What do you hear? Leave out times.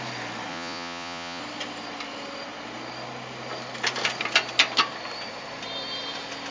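Kobelco mini excavator's diesel engine running, its note swelling in stretches as it works.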